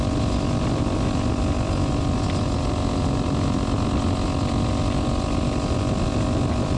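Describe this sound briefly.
Onboard sound of a dirt-track race car's engine running hard at nearly steady revs, the pitch barely changing, over a constant low rush of wind on the open cockpit.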